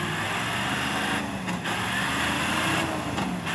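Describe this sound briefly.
Heavy logging truck's engine labouring through deep mud.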